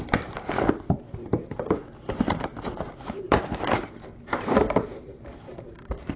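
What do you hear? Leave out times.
Foil-wrapped trading card packs and their cardboard boxes being handled: irregular crinkling of foil wrappers and sharp clicks and taps as packs are pulled out of the boxes and stacked, over a steady low hum.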